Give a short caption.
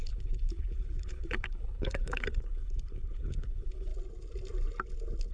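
Muffled underwater sound picked up by a submerged camera: a steady low rumble of moving water with a few sharp clicks and knocks scattered through it.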